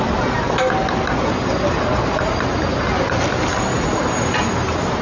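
A meat cleaver chopping and slicing roast meat on a thick wooden chopping block, heard as a handful of sharp, irregular knocks over steady background noise.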